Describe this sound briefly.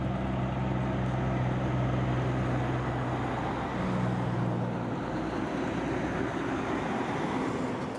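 Heavy diesel trucks driving past one after another, their engine notes rising and falling in steps.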